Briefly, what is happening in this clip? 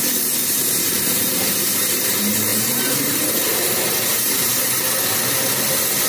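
Oxy-fuel cutting torch hissing steadily as it cuts around the welded spindle flange of a truck axle housing.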